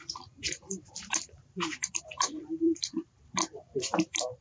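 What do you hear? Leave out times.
Baby macaque eating fruit: irregular short clicks and smacks of biting and chewing.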